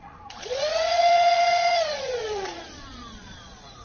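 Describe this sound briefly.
A click.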